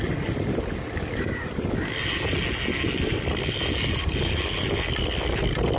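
Wind buffeting the microphone over the low rumble of bicycle tyres rolling on a paved path. A steady higher hiss joins about two seconds in, and the wind gusts stronger near the end.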